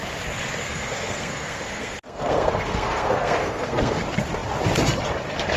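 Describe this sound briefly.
Rushing creek water pouring over rocks, a steady loud hiss.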